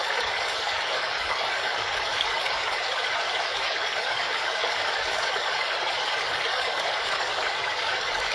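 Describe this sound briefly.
Waterfall: falling water rushing steadily, with little deep rumble.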